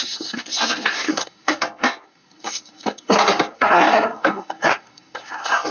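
Hand-handling of a trading-card tin box: a run of clicks and knocks as the tin is turned and its lid is lifted off. Between them come stretches of rustling from the plastic-wrapped pack inside.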